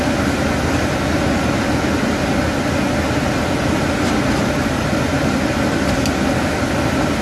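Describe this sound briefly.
Steady low hum of a car idling, heard from inside its cabin while it waits in traffic.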